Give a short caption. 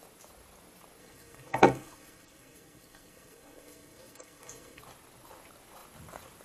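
A person chewing a mouthful of chhole and naan, with faint soft mouth sounds.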